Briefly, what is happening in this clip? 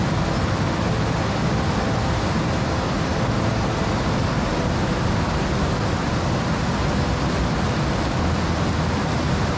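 Steady rushing of a fast-flowing river's rapids, a constant dense roar of water.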